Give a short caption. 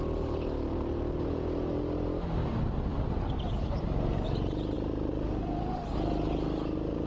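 Go-kart engine heard onboard while driving laps: the revs climb steadily along each straight.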